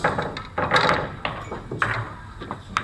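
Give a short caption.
Pool cue striking the cue ball and billiard balls clicking against each other.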